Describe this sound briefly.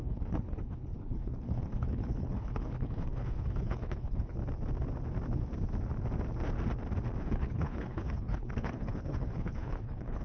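Heavy wind buffeting the microphone of a bass boat running at speed, over the steady low rush of the boat's engine and the water. Frequent short knocks run through it.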